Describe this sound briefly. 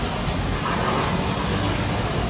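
Steady road traffic noise from a busy city street, with no single vehicle standing out.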